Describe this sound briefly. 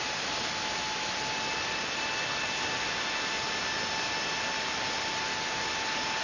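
Handmade kerosene-burning turbojet running on a test stand: a loud, steady roar with a high turbine whine.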